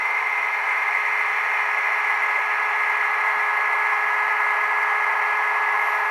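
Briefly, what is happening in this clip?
H0 model train running along the track, heard from a camera riding on it.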